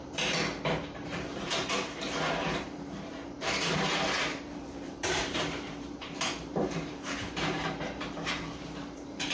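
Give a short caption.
Wire being wrapped around a thick twisted climbing rope and pulled tight by hand: irregular scraping and rustling, with a few louder scrapes.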